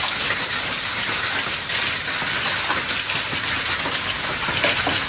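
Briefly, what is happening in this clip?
Hailstones and rain pelting rooftop solar panels and the roof: a dense, continuous patter with many sharper individual clicks of stones striking. A brief low rumble comes late on.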